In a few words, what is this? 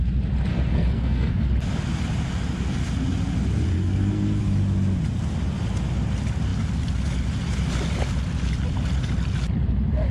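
ATV engine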